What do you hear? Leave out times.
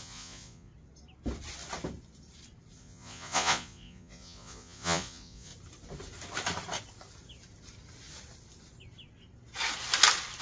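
Dry grass and weeds rustling and crackling as they are pulled up and handled by gloved hands, in irregular bursts.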